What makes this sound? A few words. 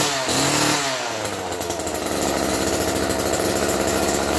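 chainsaw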